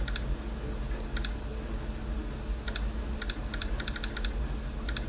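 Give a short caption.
Fast, steady typing on a laptop keyboard, keys clicking rapidly and unevenly during a touch-typing drill. A low steady hum runs underneath.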